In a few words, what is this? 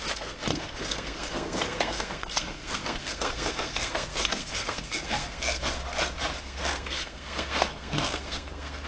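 hand tools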